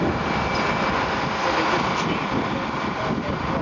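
Rail pickup work train's engines and rail-lifting machinery running in a steady, loud mechanical din as old track rail is pulled up into the train.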